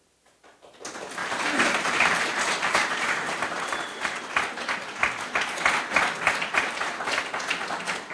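A small audience applauding, the clapping starting about half a second in and going on steadily.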